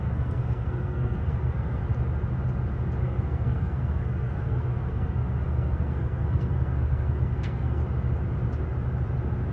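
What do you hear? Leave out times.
Steady low diesel engine rumble, unchanging throughout, heard from inside a truck cab on a ferry under way.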